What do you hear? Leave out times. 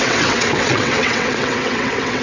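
Metal spoon scraping and clacking against a stainless steel pot while flour is stirred into sizzling onions and fat to make a roux.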